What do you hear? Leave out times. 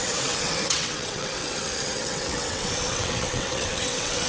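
Radio-controlled scale model Schlüter tractor running steadily while it pulls a cultivator through loose soil: a steady hum over a low rumble and noise.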